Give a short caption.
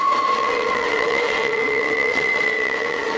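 Loaded double-stack container well cars of a BNSF freight train rolling past steadily on a curve. High wheel-squeal tones come and go, wavering in pitch, over the constant rumble of the wheels on the rails.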